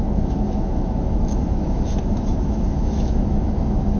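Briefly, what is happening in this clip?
Steady low rumble of a car driving, heard from inside the cabin: engine and tyre noise.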